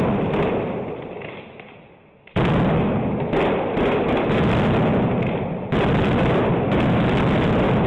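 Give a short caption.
Mascletà firecrackers: a dense, nonstop, very loud barrage of detonations.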